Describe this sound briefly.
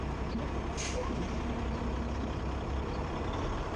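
Semi-truck's diesel engine running as the tractor-trailer maneuvers slowly in reverse.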